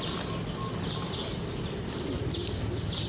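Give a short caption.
Outdoor forest ambience.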